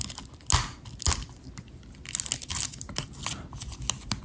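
Clear plastic shrink wrap being peeled and torn off a sealed deck of trading cards. There are two sharp crackling snaps, about a second and a second in, then lighter crinkling and clicks.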